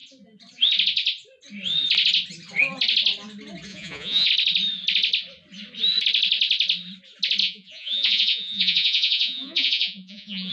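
Caged bar-winged prinia (ciblek) singing its rapid 'ngebren' trill: a run of high, fast-pulsed trills, each half a second to a second long, repeated about once a second.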